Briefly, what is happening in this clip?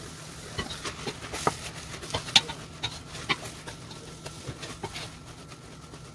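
Wooden spatula clicking and scraping against a stainless steel pan as rice noodles and vegetables are tossed, irregular knocks over a faint steady hum.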